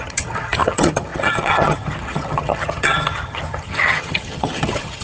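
Close-up eating noises of a person gnawing meat off chicken necks: scattered small clicks and smacks from mouth and bone, with a few faint short high calls in the background.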